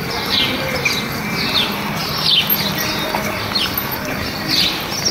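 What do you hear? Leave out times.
Birds chirping and twittering continuously over faint outdoor background noise, with a low murmur of distant voices.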